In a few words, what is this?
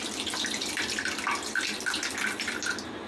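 liquid pouring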